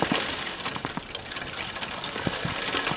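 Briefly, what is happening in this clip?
Small fire of evergreen boughs and twigs crackling as it catches.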